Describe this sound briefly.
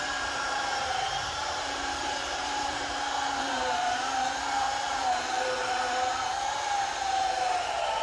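Small cordless polisher running steadily on a plastic headlight lens, a high motor whine whose pitch dips briefly now and then as the pad is pressed into the lens. This is a final polishing pass of a headlight restoration.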